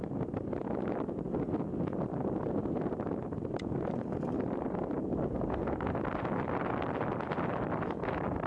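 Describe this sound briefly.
Wind buffeting the microphone as it moves along a road: a loud, steady rumbling noise with no let-up.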